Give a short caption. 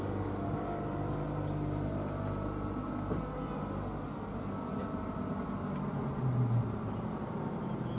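Motor vehicle engines running in city traffic.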